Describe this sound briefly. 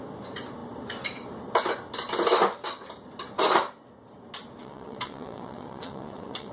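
Metal dumbbells being set down and handled: a run of clinks and knocks.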